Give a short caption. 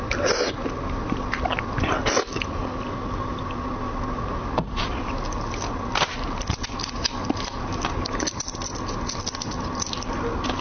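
Close-miked crackling and scraping of a large red prawn's shell being cracked and peeled apart by hand, with wet biting and sucking at the meat, a dense run of small clicks throughout. A faint steady hum runs underneath.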